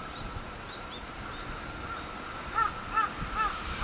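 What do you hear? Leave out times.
A bird calling in short runs of quick, repeated notes.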